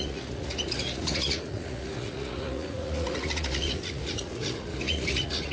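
A mixed flock of small cage birds (lovebirds, budgerigars and finches) chirping in many short, high calls, with a flutter of wings about a half to one seconds in.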